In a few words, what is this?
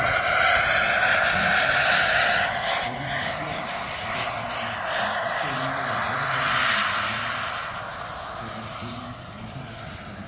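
model jet turbine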